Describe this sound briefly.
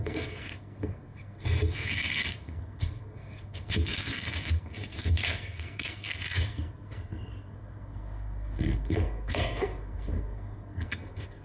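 A chef's knife slices a peeled sweet potato into sticks on a wooden cutting board.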